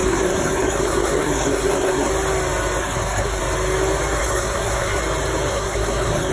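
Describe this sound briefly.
Tractor engine running steadily to drive the hydraulics of a Sedlmayer RW-HS-18 forestry crane trailer, with a steady whine that dips briefly now and then as the crane works.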